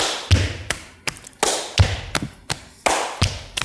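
Body percussion by two players: two slaps on the chest, a handclap and a finger snap in a repeating rhythm. The deep chest thumps come round about every one and a half seconds, with sharp claps and snaps between them.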